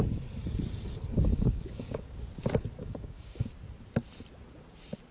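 Wind buffeting the microphone in a low rumble that eases off after about two seconds. Scattered light clicks and rustles of the fly rod and line being handled run through it.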